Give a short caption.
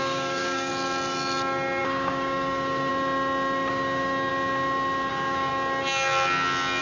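Cast-iron Shimohira HD2 jointer running at full speed: a steady high whine from its motor and spinning cutterhead, with about eight short hissing bursts spread through.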